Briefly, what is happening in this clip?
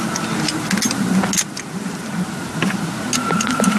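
Small metal parts clicking and clinking as hands handle a brake master cylinder, its steel mount, bolts and spacer. The clicks are scattered and sharp.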